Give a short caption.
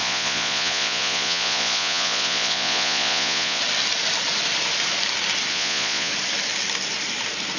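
Model trains running on the layout's track: a steady whirring, rolling noise of small motors and wheels on the rails.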